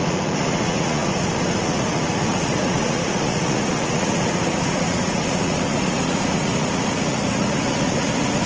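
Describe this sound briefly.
Freshly overhauled Cummins KTA50 V16 diesel generator engine running steadily: a deep, even drone with a low hum.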